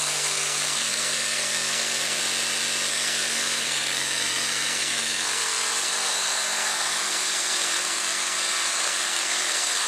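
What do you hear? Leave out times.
Two runs of knocks on wooden boards as the pieces of a frame are tapped into place by hand.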